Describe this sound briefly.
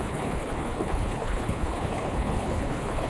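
Steady noise of surf and wind, with wind buffeting the microphone in a low, uneven rumble.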